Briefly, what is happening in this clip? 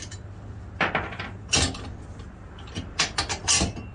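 Metal clanks and knocks from the steel bar of a manual tyre changer being worked against the changer and a motorcycle wheel while the tyre is being taken off the rim.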